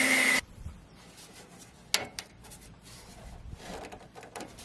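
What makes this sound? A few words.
leaf blower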